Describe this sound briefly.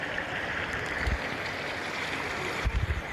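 Mountain stream water pouring over granite rocks close to the microphone: a steady rushing splash.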